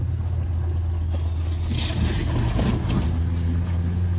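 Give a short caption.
Steady low hum of a car engine and road noise heard from inside a moving car.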